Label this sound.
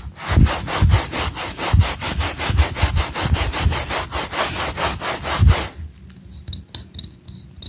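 cloth scrubbing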